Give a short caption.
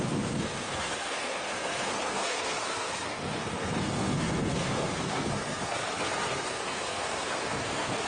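Wind buffeting the microphone over a steady wash of sea waves.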